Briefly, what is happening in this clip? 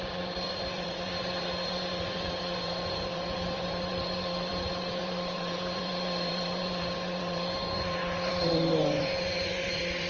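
A steady machine hum with one unchanging pitch and its overtones, over an uneven low rumble like wind on the microphone.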